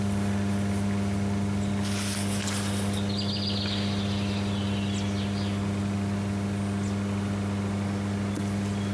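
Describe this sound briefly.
Steady electrical hum, a low drone with a ladder of even overtones, typical of a power transformer at an electrical substation.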